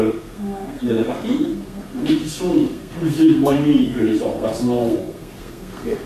Seraing, Belgique - Police school
A time between two courses, policemen are talking about their job.
Seraing, Belgium, 24 November 2015, 12:30